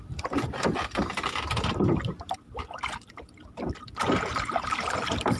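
Water splashing and scattered knocks and handling sounds at the side of a small fishing boat as a hooked trevally is brought alongside to be speared and landed, with a short quiet spell past the middle.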